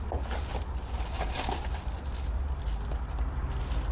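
Packaging being handled: a cardboard product box and a plastic-wrapped item rustling and crinkling, with scattered light clicks and taps.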